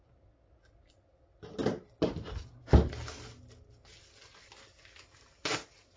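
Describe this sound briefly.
Plastic shrink wrap being slit with a box cutter and torn off an album, with a few short crinkling rips and rustles.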